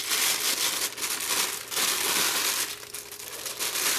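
Bubble wrap and a thin plastic bag crinkling and rustling in the hands as a wrapped lens is pulled out of them. The rustling comes in several loud spells with short lulls between.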